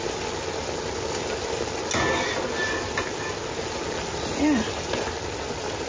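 Chopped chicken breast, mushrooms and broccoli sizzling steadily in a pan. A single sharp knock sounds about two seconds in.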